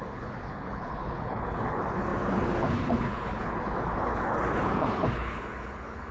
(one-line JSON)
{"title": "berlin, teltower damm: knesebeckbrücke - borderline: knesebeck bridge", "date": "2011-10-01 17:35:00", "description": "cars passing over a bump\nthe bridge was closed 1961-1990; reopened to traffic in june 1990 after the fall of the berlin wall\nborderline: october 1, 2011", "latitude": "52.40", "longitude": "13.27", "altitude": "34", "timezone": "Europe/Berlin"}